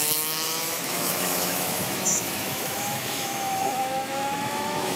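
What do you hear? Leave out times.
Traffic on a busy city road: cars, motorbikes and auto-rickshaws going by.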